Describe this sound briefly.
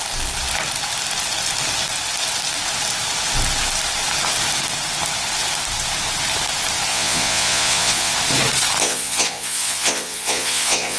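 Food frying in hot oil in an aluminium kadai: a steady sizzle.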